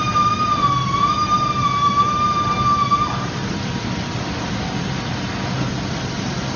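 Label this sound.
valve seat lathe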